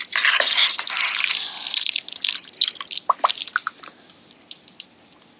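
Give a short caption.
Close-miked ASMR eating sounds.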